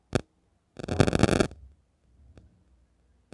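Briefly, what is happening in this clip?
Control knobs being pushed and worked onto the valve spindles of a gas stove: separate sharp clicks.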